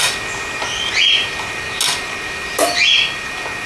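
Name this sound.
gramophone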